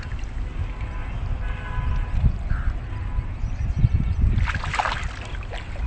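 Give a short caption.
Hooked mrigal carp splashing at the water's surface as it is drawn in on a handline.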